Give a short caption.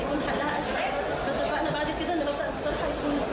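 Speech only: a woman talking in Arabic.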